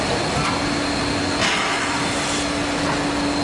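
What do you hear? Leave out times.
CNC circular saw blade sharpening machine running, its motor and grinding wheel making a steady loud noise.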